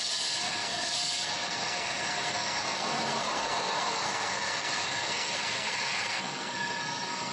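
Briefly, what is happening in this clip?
00 gauge model train running across the layout, a steady hum from its motor and wheels on the track.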